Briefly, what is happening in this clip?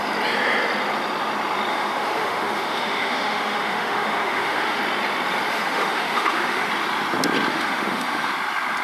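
Steady outdoor background noise, an even hiss with no distinct source.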